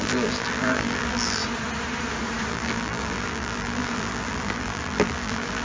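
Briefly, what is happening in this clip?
Honeybees buzzing steadily as a swarm flies around and onto a baited wooden hive box.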